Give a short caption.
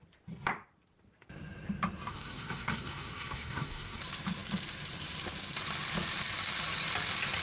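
Lettuce leaves rustling.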